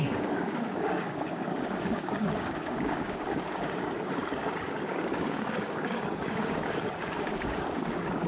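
Water running steadily, an even, continuous trickling rush.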